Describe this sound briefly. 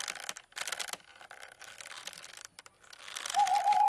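Bursts of light clicking and rustling clatter, like paper being shuffled, separated by short pauses.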